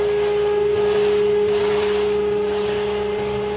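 Electric hydraulic scissor car lift running with a steady whine as it raises the car, over a hiss.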